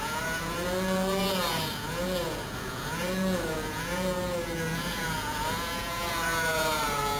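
Bare-armature brushed DC toy motor spinning on two AA batteries, with bare wire ends held on its commutator in place of brushes. It gives a whine whose pitch keeps wavering up and down as the wire contacts shift and the speed changes.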